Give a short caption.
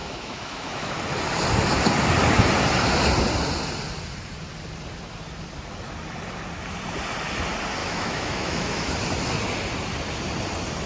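Small waves breaking and washing up a sandy beach.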